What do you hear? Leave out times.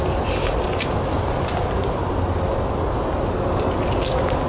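Dry bark on a dead birch trunk cracking as it is pried and peeled off by hand.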